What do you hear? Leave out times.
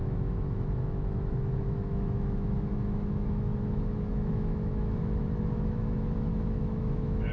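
A 2022 Volkswagen Golf GTI's turbocharged 2.0-litre four-cylinder under full throttle through its 7-speed DSG, heard from inside the cabin over heavy road and wind noise.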